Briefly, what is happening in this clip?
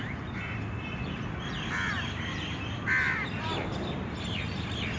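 Birds calling: a steady scatter of short chirps and calls over outdoor ambience.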